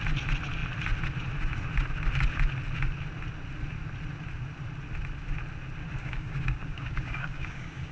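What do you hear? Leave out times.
Wind buffeting the microphone of a moving camera: a steady low rumble that swells and eases, with scattered clicks and rattles from travel over rough dirt.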